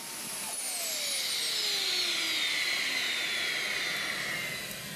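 Model gas turbine jet engine spooling down after its flame has blown out: a high whine that starts to fall in pitch about a second in and keeps sliding down steadily, over a rush of air.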